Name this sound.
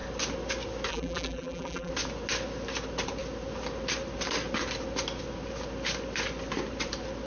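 playing cards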